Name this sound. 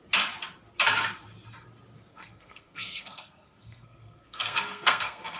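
racket string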